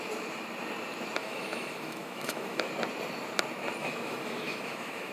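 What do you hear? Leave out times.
Norfolk Southern double-stack intermodal freight train rolling past: a steady rumble of wheels on rail, broken by sharp, irregularly spaced clicks.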